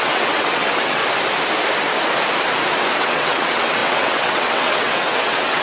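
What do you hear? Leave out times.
A steady, even hiss with no breaks, knocks or changes.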